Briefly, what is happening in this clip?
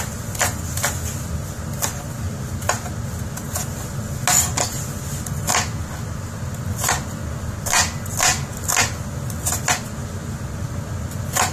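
Chef's knife chopping a red onion on a cutting board: irregular taps of the blade against the board.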